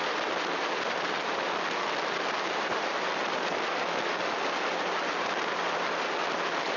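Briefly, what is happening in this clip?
Steady, loud rush of wind and water as a small fishing boat runs across open water, with a faint steady engine hum underneath.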